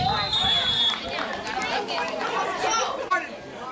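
Nearby spectators chattering over one another, with a short, steady referee's whistle blast right at the start that stops after about a second.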